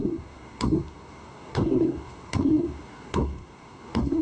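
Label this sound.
knife chopping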